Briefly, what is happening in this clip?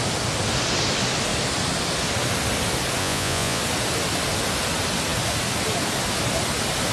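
Steady, unbroken rush of falling water from the tall Kapuzbaşı waterfall.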